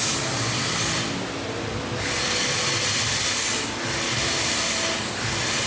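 Dental equipment hissing during root canal treatment, swelling and dipping in stretches of a second or two.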